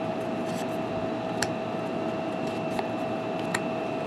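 Trading cards being flipped through by hand, giving a few short sharp clicks as cards are moved off the stack, over a steady background hum.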